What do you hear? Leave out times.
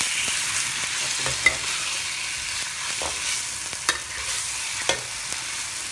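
Marinated chicken sizzling in hot oil in a wok, being stir-fried with a metal spatula that scrapes and clacks against the pan at irregular moments.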